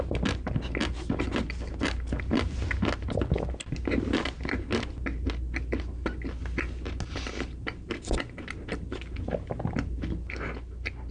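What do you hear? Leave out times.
Close-miked chewing of a chocolate-coated ice cream bar: many rapid, crisp crackles of the chocolate shell breaking between the teeth.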